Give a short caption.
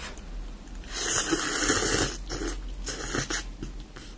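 Thick instant ramen noodles being slurped.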